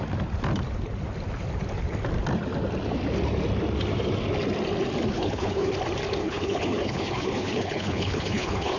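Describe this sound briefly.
Water trickling and lapping against a fishing kayak's hull as it moves, a steady wash with three short knocks on the hull or gear spread through it.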